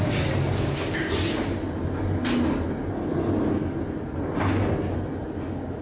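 Schindler 2600 freight elevator's car doors closing: a low hum with a few light clicks, then one loud clunk about three-quarters of the way through.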